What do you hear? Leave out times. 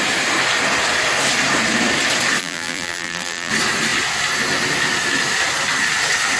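Bachmann Thomas the Tank Engine model locomotive running along the track hauling mail coaches.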